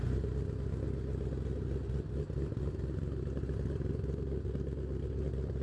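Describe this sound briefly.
Shelby GT500's supercharged 5.4-litre V8 starting up after sitting unused for a while.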